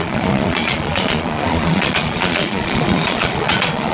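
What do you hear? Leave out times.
Trains passing close by, their wheels clacking rapidly and unevenly over rail joints.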